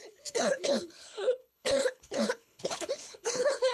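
A person's voice in several short bursts without words, which sound like coughing.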